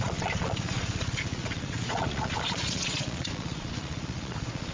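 Puppy giving short, faint squeaky whimpers while it is rubbed down with a wet cloth, with small wet rubbing and dripping sounds. A low hum underneath fades away over the first couple of seconds.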